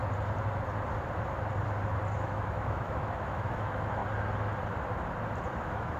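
Steady rushing outdoor background noise with a low rumble underneath that eases off near the end.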